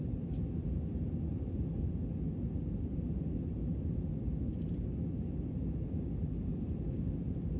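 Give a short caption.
Airliner cabin noise during the climb after takeoff: a steady, loud low rumble of engines and airflow heard inside the cabin, with a faint steady hum above it.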